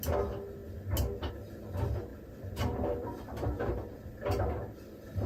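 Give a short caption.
Siemens iQ700 washing machine drum turning slowly during its smartFinish steam programme.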